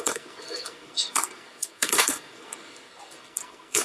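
Typing on a MacBook laptop keyboard: a few short runs of keystrokes with pauses between them, and one sharp single keystroke near the end.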